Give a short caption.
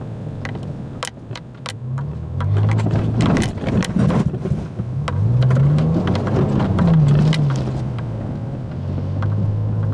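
Toyota FJ Cruiser's 4.0-litre V6 heard from inside the cabin, revving up and easing off several times on a rough, muddy dirt track, with scattered knocks and rattles from the bumpy ride.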